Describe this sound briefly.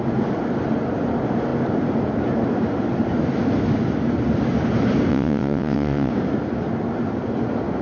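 Vintage R1/R9 subway cars running through a tunnel, heard from inside the car: a steady, loud rumble of wheels on rail and running gear with a low hum underneath.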